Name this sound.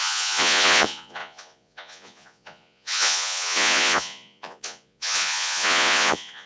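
ratchet wrench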